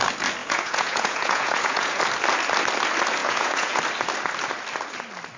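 Audience applauding: many hands clapping together, dying away near the end.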